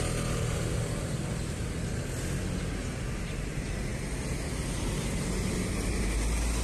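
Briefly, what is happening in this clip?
Street traffic.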